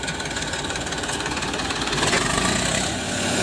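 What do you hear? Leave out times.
Eicher 480 tractor's diesel engine running with a loaded trolley hitched.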